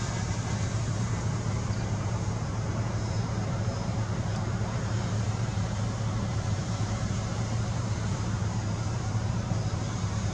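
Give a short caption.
Steady low mechanical hum with a constant wash of noise, unchanging throughout.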